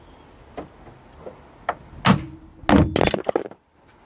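VW Golf Mk5 bonnet catch releasing and the bonnet springing up, throwing off the long screwdriver held in the catch. A few faint clicks lead to a loud metallic clunk with a brief ring about halfway through, followed by a quick run of loud knocks and rattles as the screwdriver clatters away. The sound cuts off abruptly near the end.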